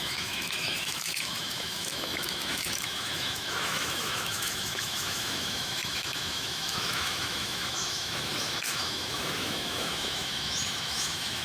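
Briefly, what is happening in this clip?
Sharp clicks and crackles of eggshell breaking as a grilled egg is peeled by hand, over a steady high drone of insects.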